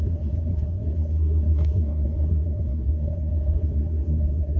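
Steady low rumble inside an airliner cabin during the landing rollout on the runway, with a steady hum over it and a faint tick about two seconds in.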